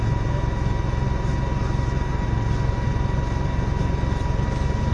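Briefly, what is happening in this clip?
4x4 engine running steadily, heard from inside the cab as a low drone.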